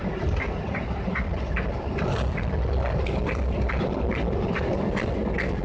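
Airliner rolling along the runway, heard from inside the cabin: a steady low rumble with short squeaky clicks repeating evenly, about two to three times a second.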